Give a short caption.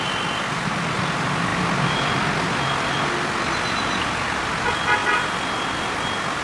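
Steady hum of distant road traffic.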